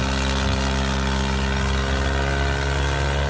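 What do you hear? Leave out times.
Diesel engines of a Swaraj 855 and a Mahindra 585 tractor running hard and steadily, pulling against each other in a tractor tug-of-war with the engines under heavy load.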